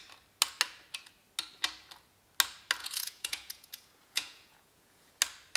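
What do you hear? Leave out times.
Ratcheting torque wrench clicking in quick runs as the main bearing cap bolts of a BMW M52 engine block are run down and tightened to their first 20 Nm stage, with short pauses between bolts.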